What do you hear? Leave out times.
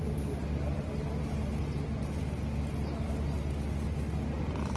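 Steady low-pitched hum of background machinery in a large terminal hall.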